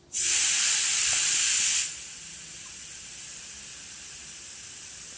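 Air hissing out of a tubeless motorcycle tyre through its valve as the valve core is pressed to let pressure down. A loud hiss for about a second and a half, then a quieter steady hiss that stops near the end.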